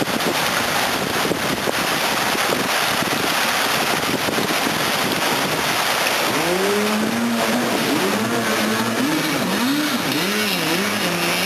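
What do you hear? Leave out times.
Two-stroke 750 jet ski engine driving a small jet boat, heard over a steady rush of river water.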